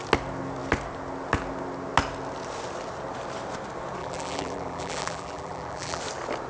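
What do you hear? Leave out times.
Hatchet pounding a wooden stake into the ground.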